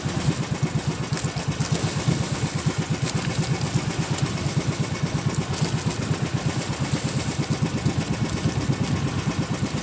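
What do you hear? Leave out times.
Fishing boat's engine running steadily under way, a fast low putter that keeps an even speed throughout.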